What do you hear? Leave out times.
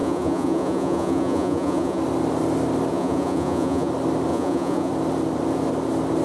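Steady hum and drone of TIG welding equipment.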